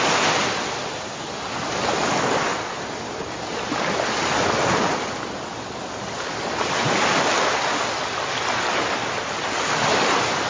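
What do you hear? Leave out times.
Sea surf: waves washing in one after another.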